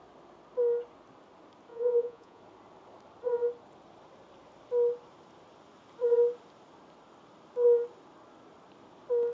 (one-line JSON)
{"date": "2022-07-10 18:10:00", "description": "Pakalnės, Lithuania, European fire-bellied toads in small pond. Drizzling rain.", "latitude": "55.43", "longitude": "25.47", "altitude": "159", "timezone": "Europe/Vilnius"}